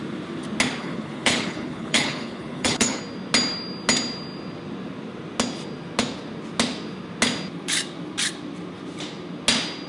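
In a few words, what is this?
hammer on anvil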